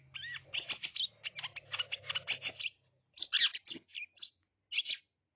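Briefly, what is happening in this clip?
Long-tailed shrike (cendet, black-capped 'blangkon' form) singing a fast, dense chatter of high chirps and mimicked notes. It starts with a few scattered calls, breaks into a long rapid run.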